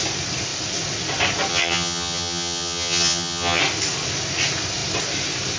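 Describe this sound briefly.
Kitchen handling sounds: six or so sharp knocks and clacks of cupboard doors and pots or utensils.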